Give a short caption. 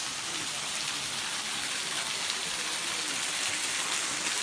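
Small waterfall pouring down onto rock: a steady rush of falling water that grows gradually louder as it comes nearer.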